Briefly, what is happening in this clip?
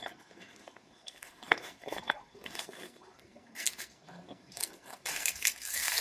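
Flat stones clacking as they are picked up and set down on rock, with dry twigs and brushwood crackling.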